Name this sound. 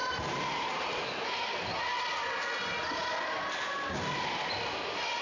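basketball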